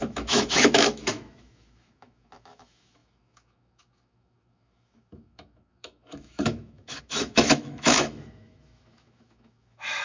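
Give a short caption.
Clicks, knocks and scraping of metal parts and hand tools being worked while a replacement inducer motor assembly is fitted into a gas furnace, with two bursts of rapid knocking and a pause with almost nothing in between.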